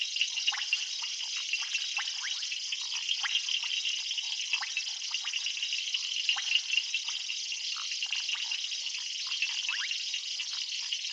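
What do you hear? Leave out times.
Night chorus of frogs and insects: a dense, steady, high-pitched trilling with many short clicks and chirps.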